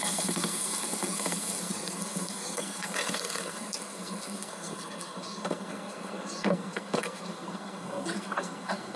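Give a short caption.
Bacon sizzling in melted butter in a nonstick frying pan, with scattered pops.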